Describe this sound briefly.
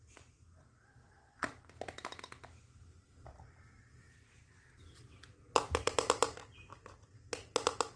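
Small hard-plastic toy kitchen pieces clicking and clattering as they are handled, knocked together and set down, in four short bursts of rapid clicks.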